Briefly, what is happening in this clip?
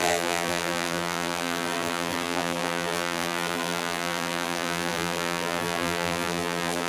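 Steady, even hiss of background noise.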